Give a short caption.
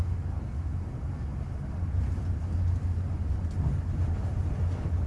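Steady low rumble of an Osaka Metro Nanko Port Town Line (New Tram) automated guideway car running on rubber tyres along its concrete guideway, heard from inside the car.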